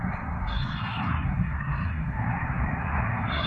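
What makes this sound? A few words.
kitten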